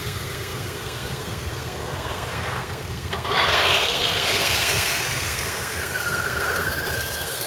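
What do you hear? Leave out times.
Electric motors and gear drives of scale RC crawler trucks whining as they drive through grass, the pitch rising and falling with the throttle and swelling louder as trucks pass close.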